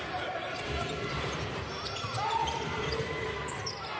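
Basketball being dribbled on a hardwood court, repeated low bounces over steady arena crowd noise.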